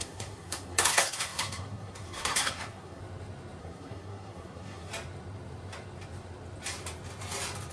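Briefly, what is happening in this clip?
Stainless steel utensils clinking and scraping on a perforated stainless steel tray as a boiled whole chicken is shifted on it to drain.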